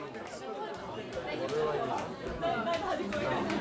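Several people talking at once in a large room: overlapping chatter with no single clear voice.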